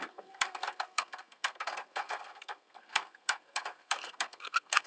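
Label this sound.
staple gun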